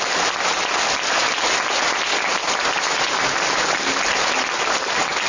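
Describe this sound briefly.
An audience and the performers on stage applauding: dense, steady clapping.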